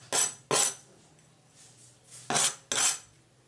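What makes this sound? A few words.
spoon and pot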